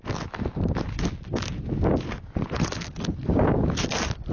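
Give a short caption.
Wind buffeting the microphone in irregular gusts, mixed with the rustle of clothing rubbing over it.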